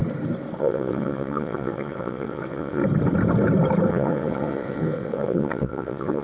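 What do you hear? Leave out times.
Scuba diver's regulator breathing heard underwater: a faint hiss on each inhale.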